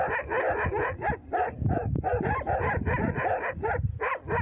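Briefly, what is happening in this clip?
A pack of street dogs barking at one another in a standoff: rapid, overlapping barks in long loud bouts.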